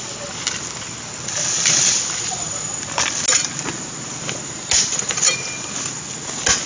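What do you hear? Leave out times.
Metal digging tools striking and scraping into stony earth.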